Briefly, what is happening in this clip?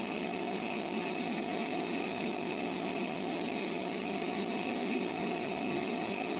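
Gas torch flame hissing steadily and evenly, with no change in pitch or strength.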